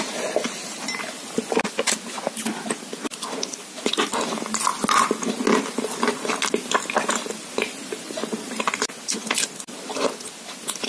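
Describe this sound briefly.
Close-up mouth sounds of a person biting and chewing a sticky chocolate cream, with many irregular wet clicks and smacks throughout.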